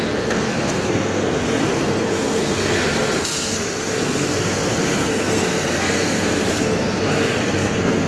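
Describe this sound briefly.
Steady, loud machinery din of an aluminium ingot casting and stacking line: conveyor and stacking-robot machinery running, with a constant hum underneath.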